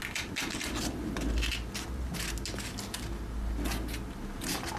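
Small handling noises as fingers press and adjust a model stone-wall strip into place: several quick light clicks in the first second, then a few more scattered ones over a faint low hum.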